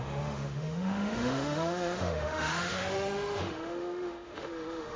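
Ferrari 488 GTB's twin-turbo V8 through an Fi valved exhaust, accelerating hard: the engine note climbs for about two seconds, dips briefly at an upshift, climbs again, then settles to a steadier tone near the four-second mark.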